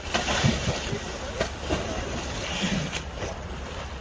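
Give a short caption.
Brown bear swimming and splashing through lake water close to the microphone.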